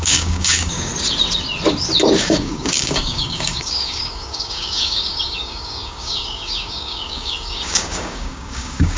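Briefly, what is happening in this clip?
Socket ratchet clicking rapidly in quick runs as the head bolts of a small Briggs & Stratton engine are tightened. After a pause, lighter metallic clicks and taps follow.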